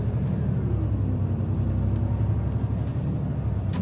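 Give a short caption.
Onboard running sound of an Isuzu Erga QKG-LV234L3 city bus with its four-cylinder turbo-diesel.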